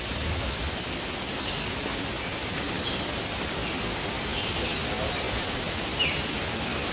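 Forest ambience: a steady low rush of noise, with a few faint, short bird chirps scattered through it.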